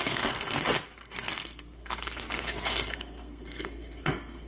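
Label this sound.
plastic packet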